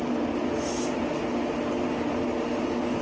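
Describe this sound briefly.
Electric train standing at the platform, its onboard equipment giving a steady hum of several level tones.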